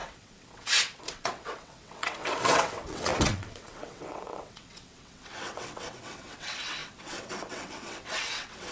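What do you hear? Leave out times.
Tools and materials being handled by hand: an irregular run of short rubbing, scraping and clattering noises.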